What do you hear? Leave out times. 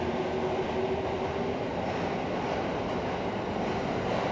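JR East E217 series electric multiple unit accelerating away from an underground station platform, its cars running past with a steady, loud rumble.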